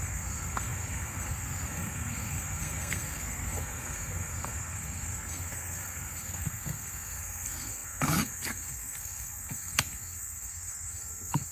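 Insects droning steadily at a high pitch, with a faint rustle early on and one brief soft thump about two-thirds of the way through.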